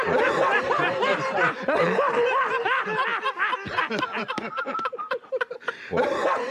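People laughing hard, a man's loud laugh in quick repeated bursts with others laughing along.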